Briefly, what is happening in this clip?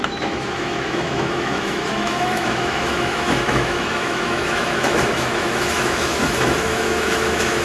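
Multifunction colour copier humming steadily at idle.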